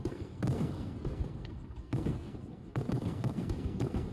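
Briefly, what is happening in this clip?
Starmine fireworks barrage.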